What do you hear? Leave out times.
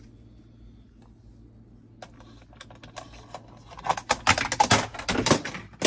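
Moluccan cockatoo's beak knocking and rummaging among hard plastic toys.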